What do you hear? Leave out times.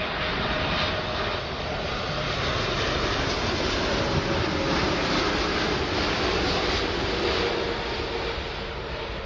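Boeing 747-8F freighter's four GEnx jet engines on final approach, a jet whine and rumble growing steadily louder as the aircraft comes near.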